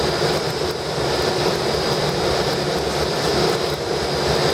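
Cabin noise inside a moving airport apron bus: a steady engine and road rumble with a constant high-pitched whine above it.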